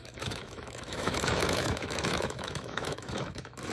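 Plastic packaging bags crinkling and rustling as they are handled and pulled open, loudest in the middle.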